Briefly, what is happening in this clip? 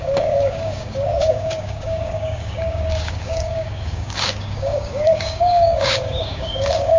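A dove cooing over and over, in low wavering phrases. Short crisp clicks come at irregular intervals as spring onion stalks are sliced on a boti blade.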